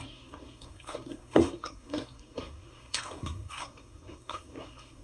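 A person chewing a mouthful of crispy, dark-fried chicken close to the microphone: a string of faint, irregular crunches and mouth clicks, the loudest about one and a half and three seconds in.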